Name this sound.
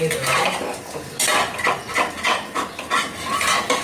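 spatula stirring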